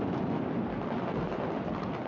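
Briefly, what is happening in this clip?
Fireworks and firecrackers set off all over a city at once.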